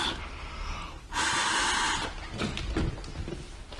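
A man's two rescue breaths into a CPR training manikin: a loud rush of breath ending just after the start, then a second one lasting about a second from just over a second in.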